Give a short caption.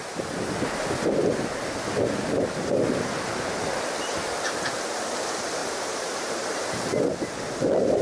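Outdoor ambience at a waterhole: a steady hiss with irregular short gusts of wind buffeting the microphone.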